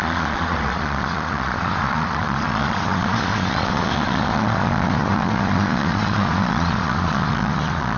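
Steady low hum of a running motor vehicle engine over a rushing background noise, growing a little louder about halfway through.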